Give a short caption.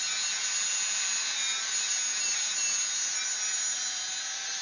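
Angle grinder cutting through a steel car leaf spring: a steady grinding whine over a hiss, its pitch sagging and recovering as the disc bites into the metal.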